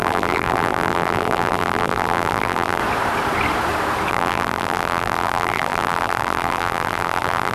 St Paul Crescent, St. Catharines, ON, Canada - The Twelve | St. Paul Crescent Truss Bridge
This recording mixes audio recorded on and in the water below the old truss bridge on St. Paul Crescent (long closed to vehicular traffic), just south of the higher Burgoyne Bridge. Beneath it flows the Twelve Mile Creek, just north of the confluence of Dick’s Creek and the Twelve. Dick’s Creek is named for Richard Pierpoint, a significant person in Ontario Black history and Twelve Mile is named for the distance of its mouth from the Niagara River. A section of Dick’s was buried with the construction of the Highway 406 Extension, which opened in 1984, and surfaces barely east of the confluence. The highway runs perpendicular and just east to the truss bridge and is the source of the traffic sound. I lowered a hydrophone from the bridge into the Twelve. The current here is very strong and controlled by Ontario Power Generation further upstream on the Twelve.
Ontario, Canada, 21 July 2020